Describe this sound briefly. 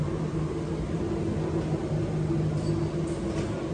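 Steady low mechanical hum over a general background noise.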